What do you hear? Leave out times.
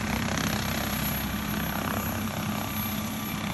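London Air Ambulance MD 902 Explorer helicopter running steadily on the ground, its turbine engines giving a steady whine over the rushing noise of the rotor.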